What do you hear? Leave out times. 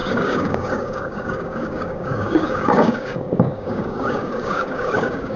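Radio-controlled monster truck running across loose dirt, its motor humming steadily. Several sharp knocks and scrapes from the truck.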